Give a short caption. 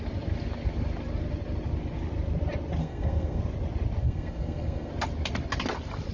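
A car creeping over a row of long water-filled balloons on concrete, its engine running low under a steady rumble.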